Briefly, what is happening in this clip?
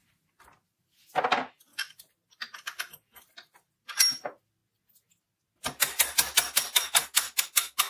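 Metal parts of an old hand drill clicking and knocking as it is taken apart by hand.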